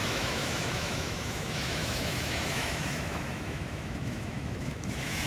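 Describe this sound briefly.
Water from a hose hitting a hot steel anvil during its quench, flashing into steam with a steady loud hiss.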